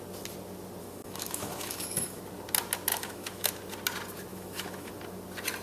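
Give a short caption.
Plastic housing of a BMW E36 climate control unit being handled: scattered small clicks and taps.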